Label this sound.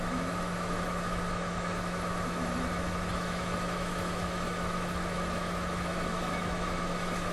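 medical equipment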